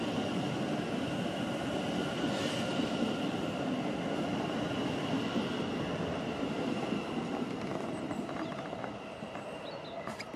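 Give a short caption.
Class 730 Aventra electric multiple unit moving past along the platform, gathering speed: a rising electric traction whine over steady high-pitched tones and wheel-on-rail noise.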